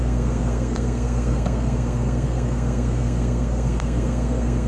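Steady low hum and hiss from a running machine, with three faint ticks.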